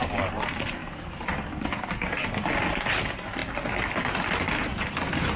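Footsteps on a wet, snowy sidewalk: a run of irregular crackling clicks over steady street noise, busiest around the middle.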